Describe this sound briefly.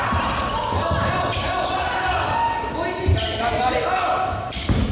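Sounds of a youth basketball game in a gym.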